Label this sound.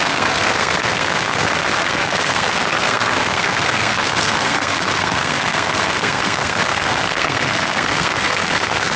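rain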